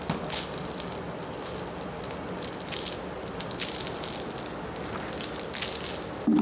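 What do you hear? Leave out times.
Water from a bucket splashing over a horse's wet coat in repeated short spurts.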